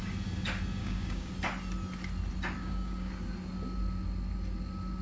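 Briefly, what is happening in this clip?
Beko WMB71643 front-loading washing machine tumbling a wash.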